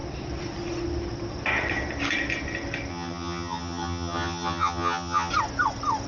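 A dog whining in a quick run of short, high whimpers, a few a second, starting about halfway through, after a brief knock about one and a half seconds in. The whining is the kind a dog makes when it wants to be let out.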